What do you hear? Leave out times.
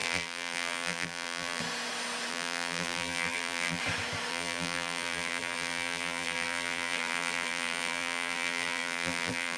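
Cordless stick vacuum running steadily with a high whine, its suction hiss rising and falling as the nozzle is worked over the filter and brush parts.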